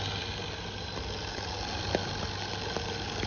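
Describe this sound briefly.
Corded electric drill spinning a plastic fan blade as a barbecue blower.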